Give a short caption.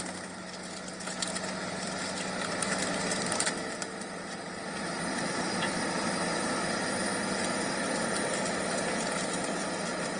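Bulldozer's diesel engine running under load, its note shifting up and down several times as the blade pushes a pile of caviar boxes, with scattered cracks and crunches of the boxes breaking.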